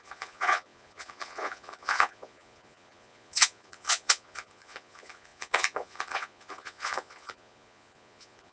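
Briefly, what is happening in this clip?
Brown packing tape pulled off the roll in short crackling rips at irregular intervals, torn off and pressed onto a cardboard box, with the cardboard rustling as it is handled.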